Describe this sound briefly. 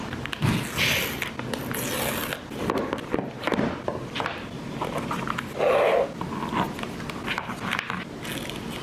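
Packaging noise as a smartphone box is unboxed: the paper pull strip torn off, the cardboard lid slid off, and the paper film peeled from the screen, heard as a run of separate scrapes and rustles.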